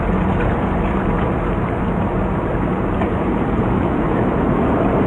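Steady low rumble of a boat's engine out on calm harbour water, with a few faint small ticks.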